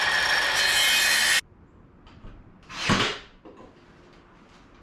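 Ryobi circular saw running through a wooden trim board with a steady whining cut, stopping abruptly about one and a half seconds in. A short loud sound follows about three seconds in.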